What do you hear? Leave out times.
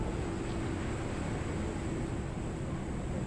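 Steady apron noise beside a parked Boeing 747-8 jet airliner: a constant low roar with a thin, high, steady whine over it. Faint voices of people nearby are mixed in.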